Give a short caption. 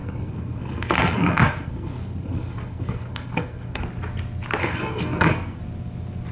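Cats playing right beside the camera: irregular scuffling knocks and rattles.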